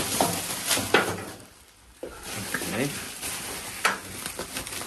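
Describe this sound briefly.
Treadmill packaging being handled and pulled apart: irregular rustling and scraping of cardboard, with knocks and clatter, and short quiet gaps between bursts of handling.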